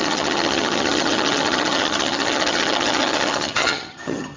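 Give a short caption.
HighTex MLK600-3020 heavy-duty automatic pattern sewing machine stitching webbing strap at high speed.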